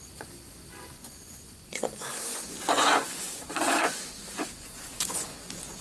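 Several short bursts of rustling and rubbing begin about one and a half seconds in, the loudest around three seconds in. Before that there is only a faint tick.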